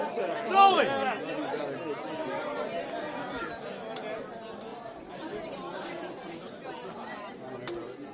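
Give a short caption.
Crowd chatter: many people talking at once in a packed room, no single voice clear.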